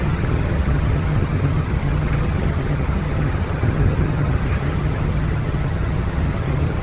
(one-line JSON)
{"title": "Chung Shan Creative Hub, Taipei - in the square", "date": "2014-02-06 13:18:00", "description": "Sitting in the square, Environmental sounds, Traffic Sound, Binaural recordings, Zoom H4n+ Soundman OKM II", "latitude": "25.06", "longitude": "121.52", "timezone": "Asia/Taipei"}